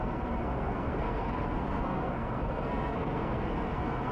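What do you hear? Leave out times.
Steady road and engine noise of a car driving in city traffic, heard from inside the cabin through a dashcam.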